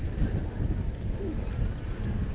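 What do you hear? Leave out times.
Wind rushing over the microphone as a freefall tower's gondola climbs, with faint distant voices calling from below. Late on, a run of sharp mechanical clicks and knocks from the ride as the wind grows louder.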